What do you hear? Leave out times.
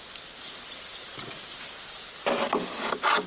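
Metal spoon scraping and scooping thick cooked cherry plum purée against a wide metal pan, in a series of separate strokes, a few of them louder.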